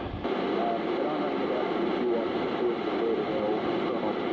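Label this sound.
radio static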